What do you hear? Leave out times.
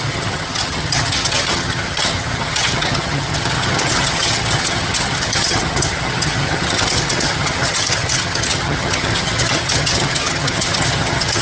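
Hail and heavy rain pelting a roof.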